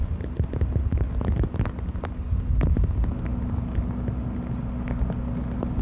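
Steady rain, with scattered drops tapping close by over a low rumble.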